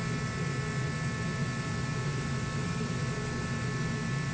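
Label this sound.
motor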